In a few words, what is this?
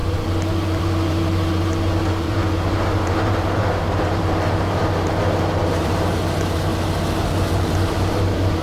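air conditioner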